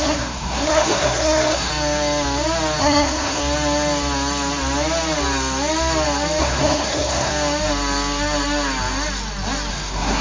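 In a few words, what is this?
chainsaw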